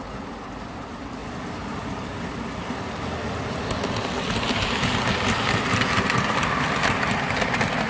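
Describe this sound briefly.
Model freight train running on the layout's track, its wheels clicking over rail joints and points and getting louder as the wagons pass close.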